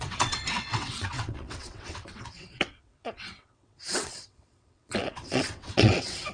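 A pug's short nasal snorts and huffs in separate bursts, with the loudest cluster near the end.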